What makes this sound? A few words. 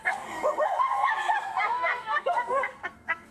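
laughter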